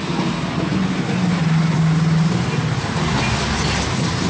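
A motor vehicle's engine running close by, swelling to a low hum in the middle and then fading as it passes.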